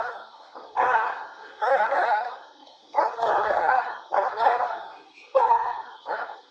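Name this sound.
dog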